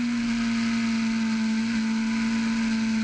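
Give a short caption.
Honda CBR600RR's inline-four engine at speed on a race track, picked up by an onboard camera with wind rushing past.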